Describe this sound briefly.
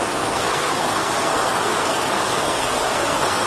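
Heavy rain pouring down steadily: a dense, even hiss with no breaks.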